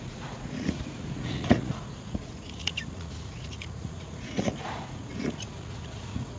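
Scissors snipping through quilted fabric layers (patchwork top, batting and lining), trimming the edges: a handful of short, irregularly spaced cuts.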